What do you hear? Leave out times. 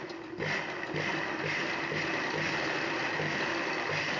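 Ralson sewing machine stitching through fabric. It starts with a couple of short runs.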